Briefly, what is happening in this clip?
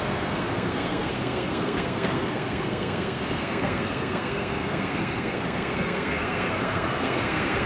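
Jet airliner engines running on the runway: a steady rumbling hiss.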